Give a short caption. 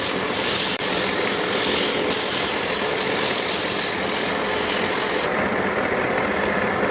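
Wood lathe running while sandpaper is held against the spinning turned vase.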